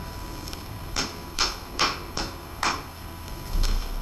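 Five sharp clicks in an even rhythm, about two a second, over a steady faint background hum with a thin constant tone.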